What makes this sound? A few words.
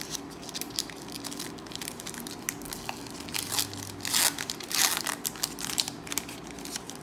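foil wrapper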